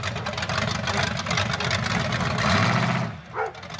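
Lifted Chevrolet pickup's modified engine running steadily as the truck creeps along, swelling louder for a moment near three seconds in and then easing off. A dog barks once near the end.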